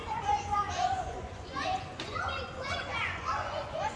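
Children's voices, talking and calling out over one another, with indistinct chatter from other people in a busy indoor hall.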